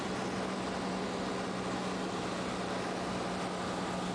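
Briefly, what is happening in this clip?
Single-engine light aircraft's piston engine and propeller droning steadily inside the cabin, with rushing airflow, on approach to land.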